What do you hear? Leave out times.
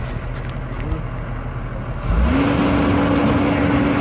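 JCB 215 tracked excavator's diesel engine idling.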